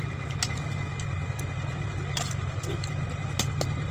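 A steady low motor hum, like an engine idling, with scattered short sharp clicks over it.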